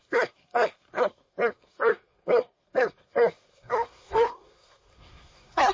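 German Shepherd dog barking in a steady run, about two barks a second, then after a pause of over a second three more barks.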